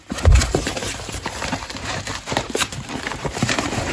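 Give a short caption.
Cardboard parcel being unpacked.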